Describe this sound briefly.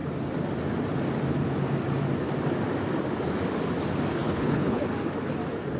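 Strong wind buffeting the microphone over choppy river water, with waves splashing in a steady, loud rush.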